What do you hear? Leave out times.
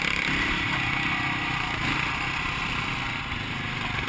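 Dirt bike running on a rough trail, with wind noise on the bike-mounted camera.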